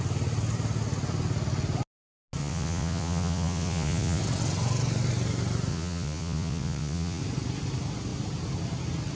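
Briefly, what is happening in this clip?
Steady low rumble of motor traffic, motorbike engines among it, broken by three brief silences.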